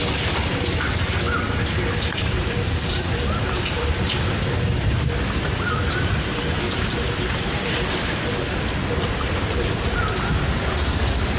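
Outdoor ambience: a steady hiss with scattered sharp ticks, a few faint short chirps, and one sharper click about two seconds in.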